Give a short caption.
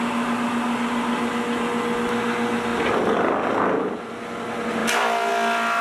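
Thickness planer running and cutting planks, a steady pitched machine hum over the noise of the cut.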